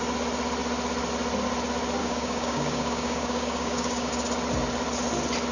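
Kubota Dynamax Rebel ER-470 combine harvester running while its unloading auger pours harvested rice grain from the spout. A loud, steady mechanical drone with a constant hum.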